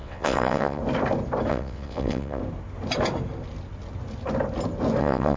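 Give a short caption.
A mechanism clattering irregularly, with many short knocks and rattles.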